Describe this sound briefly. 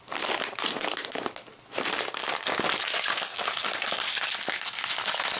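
Foil-laminated snack pouch crinkling in the hands as it comes out of its paperboard carton.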